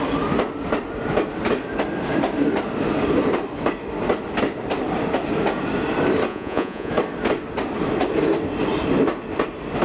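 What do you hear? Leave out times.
R143 subway train pulling out.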